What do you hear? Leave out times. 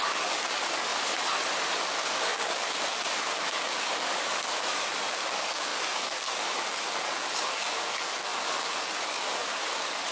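Steady rain falling, a continuous hiss with frequent small drop ticks scattered irregularly through it.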